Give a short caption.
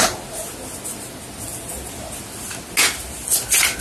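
A small deck of fortune-telling cards shuffled and cut by hand: short, sharp card snaps and slides in a few irregular clusters.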